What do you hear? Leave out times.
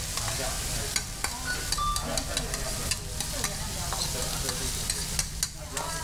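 Batter and shredded cabbage sizzling on a hot tabletop griddle as batter is poured into the centre of the cabbage ring, a steady hiss with scattered sharp clicks and pops.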